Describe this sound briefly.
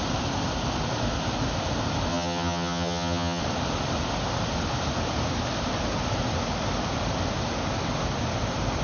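Water pouring over a low stepped river weir: a steady, unbroken rushing noise.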